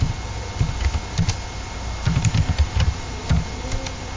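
Computer keyboard typing: a run of irregular keystroke clicks as text is entered, busiest in the middle.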